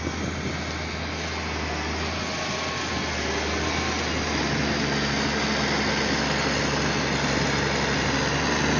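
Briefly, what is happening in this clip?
New Holland T7050 tractor's six-cylinder diesel engine working under load as it pulls a loader wagon up onto a silage heap.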